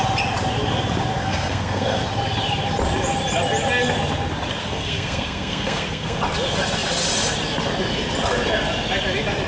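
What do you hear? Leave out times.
A tennis rally on an outdoor hard court.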